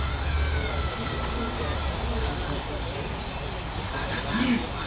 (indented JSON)
{
  "title": "berlin, lohmühle wagenburg - sunday evening ambience",
  "date": "2010-06-27 19:50:00",
  "description": "informal living space, people reside in waggons close to the canal. summer sunday evening ambience. (binaural recording, use headphones)",
  "latitude": "52.49",
  "longitude": "13.44",
  "altitude": "32",
  "timezone": "Europe/Berlin"
}